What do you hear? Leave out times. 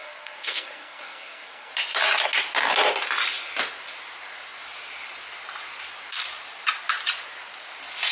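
A kitten scratching and shuffling in granular cat litter in a plastic tub: irregular gritty scrapes in short bursts, the loudest two clusters about a fifth and about half way through.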